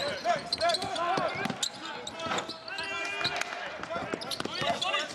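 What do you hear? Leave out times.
Basketball practice: a ball bouncing on the court with many quick sharp knocks, mixed with players shouting and calling out.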